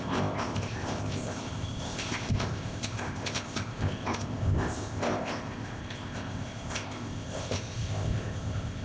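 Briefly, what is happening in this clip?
Automatic cable assembly machine running: a steady machine hum, with a low drone that comes and goes, and frequent short clicks and knocks from its mechanisms and from parts being loaded by hand.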